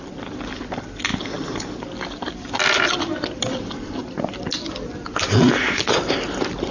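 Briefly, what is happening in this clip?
A person biting into and chewing peeled mandarin segments: many short, sharp bite and chewing sounds at an irregular pace.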